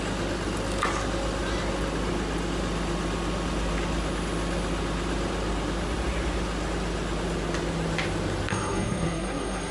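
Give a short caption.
Hybrid-electric city bus idling at a stop with a steady low engine hum.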